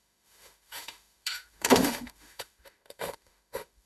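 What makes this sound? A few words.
digging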